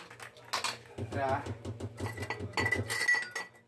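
Metal clinks and clatter of a tin can and a handheld can opener being handled and set down on a counter, with a thin ringing tone in the second half and a brief murmur of a man's voice a little over a second in.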